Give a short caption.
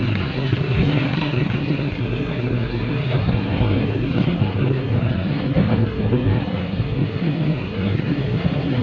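Wind rushing over the microphone of a moving motorcycle, with the steady hum of a Honda XRM 125's single-cylinder four-stroke engine underneath as it cruises along.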